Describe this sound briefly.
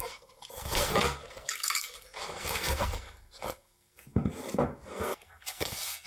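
Wet splashing and dripping in irregular bursts, with small knocks and clicks, as mud-covered sneakers are handled.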